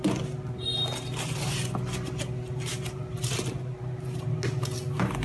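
A few light clicks and rustles from an aluminium carry case and its foam lining being handled, over a steady low hum.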